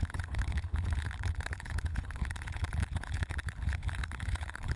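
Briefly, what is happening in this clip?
Wind buffeting a handlebar-mounted action camera's microphone as a mountain bike rolls fast down a dirt trail, with constant rattling and clatter from the bike and the loose camera mount over the bumps.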